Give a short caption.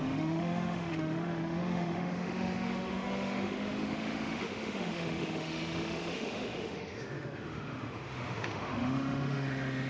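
Mazda MX-5 Miata's four-cylinder engine on an autocross run, heard from inside the car, its pitch rising and falling again and again as the throttle opens and closes through the course. The tires squeal at times through the turns.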